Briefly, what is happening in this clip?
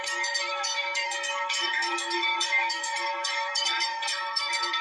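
Four church bells rung together in a fast, continuous festive peal, strike after strike overlapping with no pause, over the steady hum of the ringing bells.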